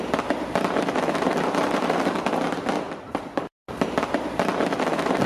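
Fireworks going off in a dense barrage of sharp pops and bangs. The sound cuts out completely for a moment near the middle, then resumes.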